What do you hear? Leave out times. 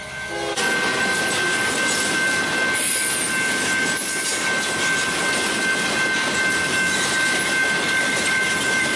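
Freight train of flatcars loaded with rail rolling past close by: a loud, steady rumble and clatter of wheels on the track, with a steady high squeal running through it. It starts quieter.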